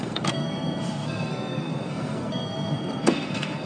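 Doorbell chime of an apartment intercom, a two-tone ding-dong rung twice, over a steady background hiss. A click comes near the end.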